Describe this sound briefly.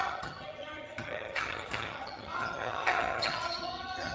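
Basketball being bounced on a gym floor during play, with voices of players and spectators calling out in the echoing gym.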